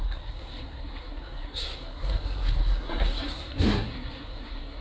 Traffic Sound, The station is being renovated